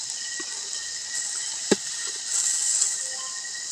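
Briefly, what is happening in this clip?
Wood fire with meat roasting on a spit over the embers, hissing softly.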